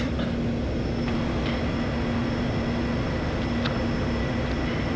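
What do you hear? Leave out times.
Steady cockpit drone of an ATR 72 turboprop airliner on final approach, with an even hum and a faint high whine.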